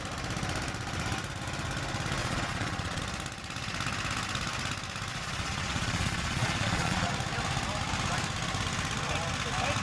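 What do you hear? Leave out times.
Small Gravely tractor engine running steadily as a custom Gravely grader works a dirt road, with faint voices in the background.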